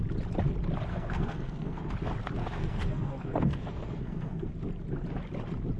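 Small fishing boat's engine running steadily at idle, with wind on the microphone and short splashes from a hooked giant trevally thrashing at the surface beside the hull.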